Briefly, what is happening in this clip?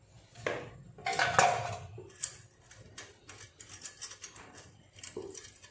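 Metal exhaust parts clinking and scraping as the motorcycle's muffler joint on the link pipe is handled.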